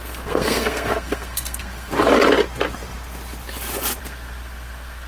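Gift packaging being handled: several short bursts of rustling and light clattering, the loudest about two seconds in, over a faint low hum.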